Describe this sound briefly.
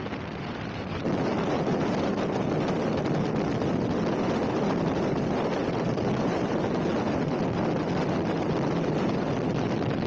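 Small birds chirping over a low, uneven wind rumble on the microphone.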